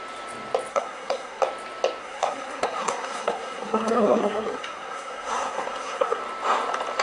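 Hoofbeats clip-clopping in a steady walk, about three to four a second, from an advert's soundtrack played over a hall's sound system; they pause briefly around three and a half seconds in for a short low sound, then carry on more softly.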